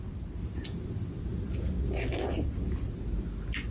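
A plastic clamshell strawberry box being handled and opened: a few faint clicks and a short crinkling rustle of thin plastic about two seconds in.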